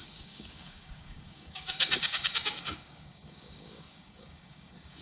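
A goat bleating once about two seconds in, a wavering, trembling bleat lasting about a second, over a steady high-pitched hiss.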